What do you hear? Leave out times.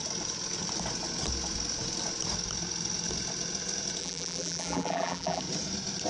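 Hexbug Tombstone toy combat robot's small electric spinner motor whining steadily at a high pitch, with bursts of clattering as its 3D-printed spinning blade strikes a soda can and the arena.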